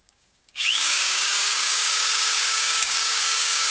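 Electric drill starting up about three quarters of a second in, its motor rising in pitch as it spins up, then running steadily at full speed as a 1/8-inch bit drills out a rivet in a metal computer case.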